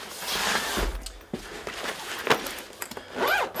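Portable PA subwoofer with satellite speakers lowered into its padded fabric carry bag: fabric rustling and scraping, with a dull thump about a second in as it settles, and the bag being zipped shut.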